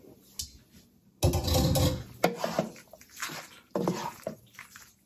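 Penne being stirred into a thick, creamy tomato sauce in a pan with a wooden spoon, making irregular wet stirring and scraping sounds. It starts fairly quiet and is loudest at about one and a half seconds in.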